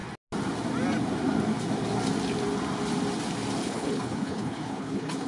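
Steady rushing outdoor background noise, broken by a moment of dead silence under half a second in, with a few faint clicks near the end.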